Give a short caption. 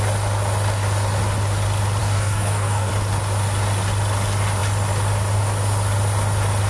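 Peterson whole-tree drum chipper running steadily at working speed, its large diesel engine and chipping drum making a loud, unbroken drone with a strong low hum, while chips blow out through the discharge spout.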